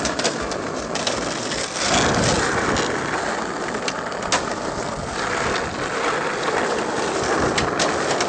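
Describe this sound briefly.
Skateboard wheels rolling over rough street asphalt as a steady rolling noise, with scattered sharp clicks and knocks from the board and trucks.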